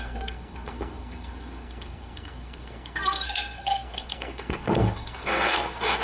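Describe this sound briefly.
Drinking from an insulated metal water bottle: quiet swallowing and handling sounds with light clicks and taps.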